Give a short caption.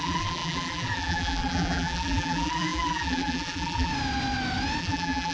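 FPV quadcopter's brushless motors and propellers whining close to the onboard camera.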